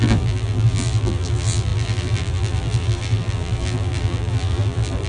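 Light scratching, rustling and small clicks of blue painter's tape being pressed and smoothed onto a plastic bumper by gloved hands, over a steady low hum.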